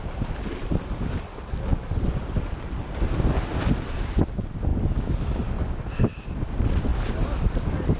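Wind buffeting the microphone in a loud, gusty low rumble, with the sea washing against the foot of the wall underneath.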